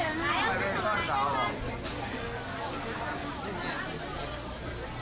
豐原公有零售市場, Fengyuan Dist., Taichung City - Walking in the market
Very large indoor market, Walking in the market